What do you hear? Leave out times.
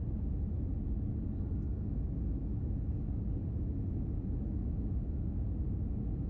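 Steady low rumble of a jet airliner's engines and rushing air, heard from inside the passenger cabin while descending on approach to land.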